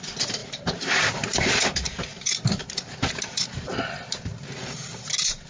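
Metal tool handling at a toilet's angle stop valve: tongue-and-groove pliers being set and worked on the brass compression nut, giving scattered sharp clicks and clinks with a brief rustle about half a second in.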